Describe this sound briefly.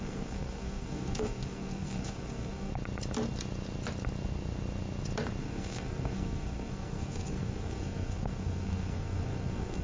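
Scattered light clicks and taps, about eight of them at uneven gaps, from a dangling feather cat toy and its play knocking against a rattan sofa frame.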